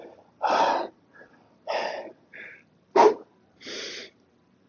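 A man breathing hard, with short noisy breaths about once a second and one sharper exhale about three seconds in: he is winded from heavy kettlebell swings.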